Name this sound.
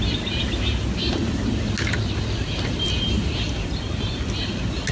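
boat deck handling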